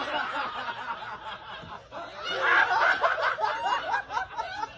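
Several people laughing and snickering together, the laughter swelling louder about two and a half seconds in.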